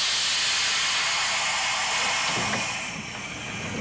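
Vintage electric trolley car giving off a loud rushing hiss that starts suddenly and slowly fades over about three seconds, with a low rumble coming in near the end.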